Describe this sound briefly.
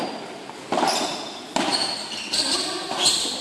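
Padel rally.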